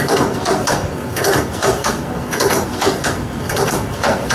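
Quick metallic clicks and squeaks in small groups, from the brake pedal and master-cylinder pushrod of a 1965 VW Beetle chassis being pumped over and over to bleed air out of the new disc brakes.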